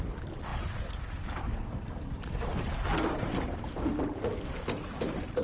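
Wind buffeting the microphone, a steady low rumble, with a few light knocks about four and a half seconds in.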